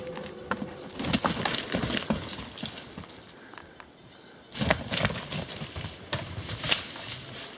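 Crunching and snapping of footsteps moving through leaf litter and twigs in forest undergrowth, an uneven run of crackles broken by a short near-quiet gap about three and a half seconds in.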